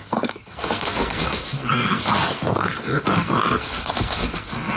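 A pug grunting as it digs and noses into a plush donut dog bed, with scuffling and rustling of the fluffy fabric. The grunting is strongest from about two to four seconds in.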